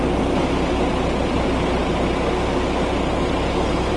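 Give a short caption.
Scania coal-hauling truck's diesel engine running steadily as the rig with two side-dump trailers rolls slowly.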